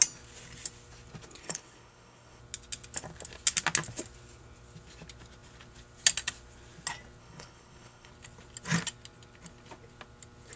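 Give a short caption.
Irregular light metallic clicks and taps as the parts of a Holley 2280 two-barrel carburetor are handled and fitted by hand, with no steady rhythm.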